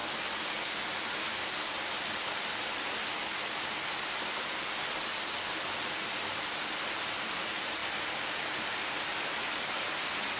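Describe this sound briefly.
Water falling close by in a curtain of streams and drops, a loud, steady rushing splash.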